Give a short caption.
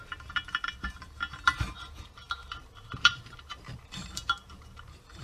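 Clinks and knocks of a motorcycle's powder-coated metal headlamp bracket and finned regulator rectifier being handled and fitted together.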